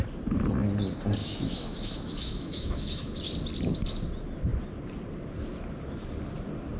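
Steady high buzzing of summer insects, likely cicadas, with a bird giving a quick run of chirps, about four a second, for roughly three seconds starting about half a second in. A few soft knocks and rubs come as the cat brushes against the camera.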